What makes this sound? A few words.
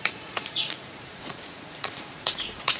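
tapping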